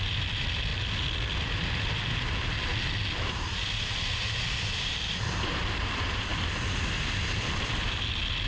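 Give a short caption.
Freefall wind rushing over a helmet-mounted camera's microphone during a skydive.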